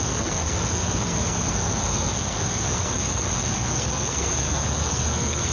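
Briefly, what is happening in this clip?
Insect chorus in a garden: one steady, high-pitched trill that holds unbroken, faint over a soft outdoor background hiss.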